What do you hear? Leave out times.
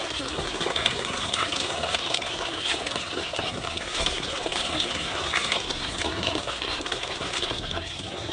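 Water running and splashing steadily as long green chili peppers are washed by hand in a plastic basin of water.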